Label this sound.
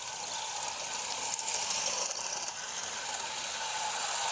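model steam locomotive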